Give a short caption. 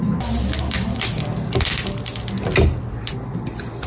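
Kitchen utensils clicking and scraping against a stainless steel pan of noodles.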